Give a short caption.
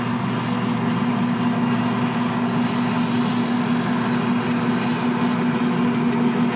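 John Deere S550 combine harvester running steadily while cutting and threshing wheat, its diesel engine and machinery giving a constant hum of unchanging pitch.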